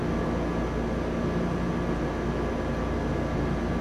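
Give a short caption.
A steady mechanical hum: an even rumble with several held tones above it, unchanging in level.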